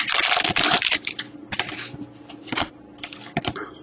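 Foil wrapper of a trading-card pack crinkling and tearing open, loud for about the first second. Then lighter, scattered clicks and rustles as the cards are slid out and thumbed through one by one.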